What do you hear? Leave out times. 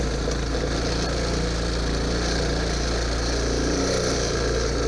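A small 150 cc ATV's engine running steadily while riding over rough ground, with scattered knocks and rattles from the bumps.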